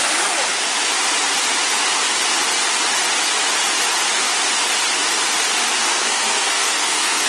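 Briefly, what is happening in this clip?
Waterfall pouring through a hole in a rock overhang and splashing into a pool below: a steady rush of falling water.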